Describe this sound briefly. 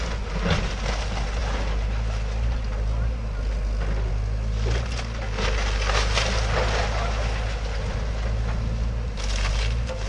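Hyundai tracked excavator's diesel engine running steadily while its arm tears apart a wood-framed house.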